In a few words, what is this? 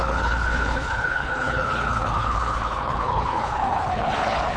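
fire truck siren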